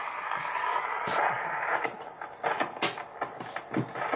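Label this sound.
phonograph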